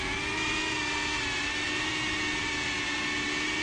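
FPV racing quadcopter's motors and propellers whining at a nearly steady pitch as it circles, heard from the GoPro mounted on the drone, with a rushing noise underneath.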